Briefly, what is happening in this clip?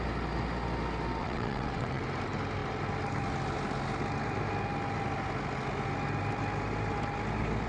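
A 1996 International 4700 truck's DT466E 7.6-litre inline-six turbo diesel idling steadily.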